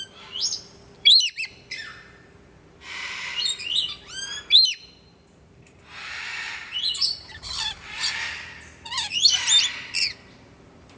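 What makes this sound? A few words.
lorikeet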